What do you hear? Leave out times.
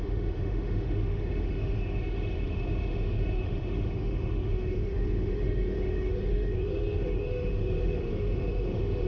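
Case TV450 compact track loader's diesel engine and hydraulically driven snow blower attachment running steadily, heard from inside the closed cab as an even drone with a steady hum over a low rumble.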